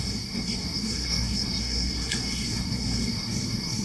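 Crickets chirring steadily, with a sharp snip of scissors cutting thyme stems about two seconds in and another at the very end.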